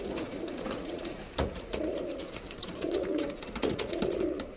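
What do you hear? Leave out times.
Homing pigeons cooing over and over, low pulsing coos in repeated runs. Late on there is one sharp click.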